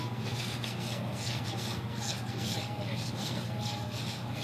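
Chopped vegetables sizzling on a hot hibachi griddle, a steady crackling hiss, over a constant low hum.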